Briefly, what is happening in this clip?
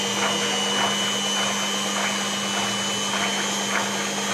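Panasonic front-loading washing machine running with its drum turning.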